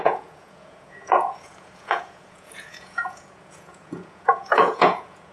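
Wooden spatula stirring cooked rice in a pressure cooker: a string of uneven knocks and scrapes of wood against the pot's rim and side, with a close cluster of strikes about four and a half seconds in.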